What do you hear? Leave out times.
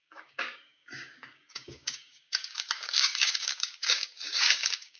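An Upper Deck hockey card pack's shiny wrapper crinkling and tearing as it is opened by hand.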